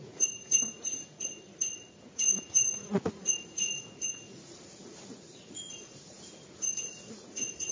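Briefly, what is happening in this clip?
Small metal bell clinking again and again at one fixed pitch, in quick irregular clusters, as feeding cattle move.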